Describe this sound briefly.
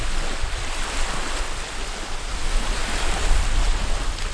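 Wind buffeting the microphone: a heavy, unsteady low rumble.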